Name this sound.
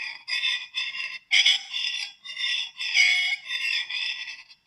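knife on plate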